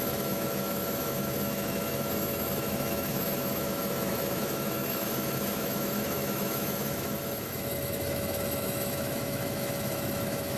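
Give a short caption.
Helicopter cabin noise heard from inside the cockpit: a steady turbine whine over the rotor and transmission drone.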